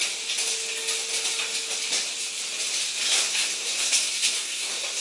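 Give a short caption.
Hail and heavy rain pelting down: a dense, steady hiss full of sharp ticks and clatters from hailstones striking hard surfaces.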